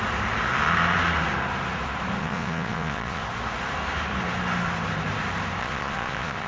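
Steady low engine hum, like a distant motor, with a low rumble of wind on the microphone.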